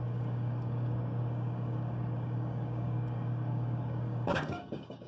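Microwave oven running with a steady low hum, then, about four seconds in, a single loud sharp bang as the Sharpie highlighter inside explodes.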